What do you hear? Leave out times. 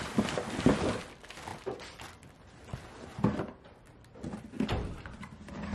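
Cardboard shipping package being torn and pulled open by hand: an irregular run of tearing and rustling noises with sharp knocks as the package is handled.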